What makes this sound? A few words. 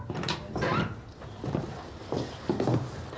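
door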